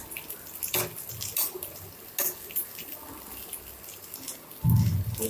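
A spatula scraping and tapping against a nonstick frying pan as masala is spread over taro patties, with a few sharp clicks of the spatula on the pan and a dull low thump about five seconds in.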